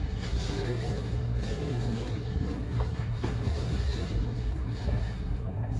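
Steady low rumble of a boat's engine running, with an even wash of noise over it.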